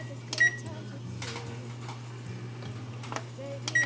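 Whirlpool oven control panel beeping as its buttons are pressed to set a 25-minute timer: three short high beeps, two about half a second apart near the start and one near the end, each after a faint click. A steady low hum runs underneath.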